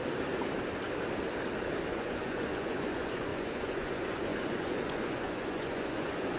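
Steady rushing of a fast-flowing river's current, an even wash of water noise with no distinct splashes.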